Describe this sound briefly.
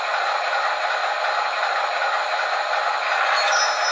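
O-gauge model train running on track behind an MTH Premier ALCO S-2 diesel switcher: a steady clatter and rumble.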